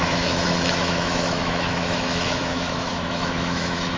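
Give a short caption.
OH-58 Kiowa light helicopter running on the ground with its rotor turning: a steady turbine whine over the even beat of the rotor, holding at a ground idle before lift-off.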